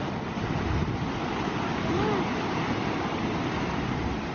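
Ocean surf washing in over lava rocks, a steady rush of water, with wind rumbling on the microphone.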